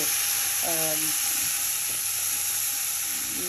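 Beef steak sizzling in a hot, empty frying pan: a steady hiss of searing that began the moment the meat went in.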